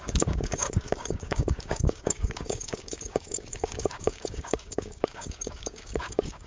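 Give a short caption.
A dog running through dry grass and dirt, heard right at the body from a GoPro it wears: its breathing and panting, rapid paw thuds, and grass and mount rattling in many sharp clicks and rustles.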